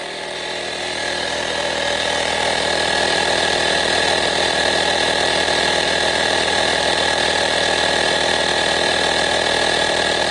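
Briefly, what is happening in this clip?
AstroAI A220B 12V portable tire inflator starting abruptly and running steadily as it pumps up a car tire, a constant buzzing motor-and-piston hum.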